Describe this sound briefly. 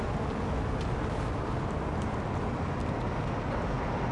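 Freight cars of a CN train rolling over an elevated railway bridge: a steady rumble and clatter of wheels on rail.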